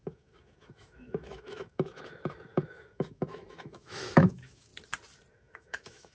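Gloved hands handling empty clear plastic ketchup bottles on a tabletop: scattered light taps and rubbing of thin plastic, with a louder knock about four seconds in as a bottle is set down.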